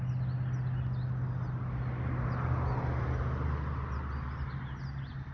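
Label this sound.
birds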